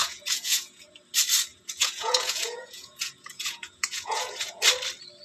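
Stiff plastic scrub brush rasping over a raw blue swimmer crab's shell in short, irregular strokes, with several short pitched calls in the background.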